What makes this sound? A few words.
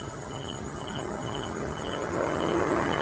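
cricket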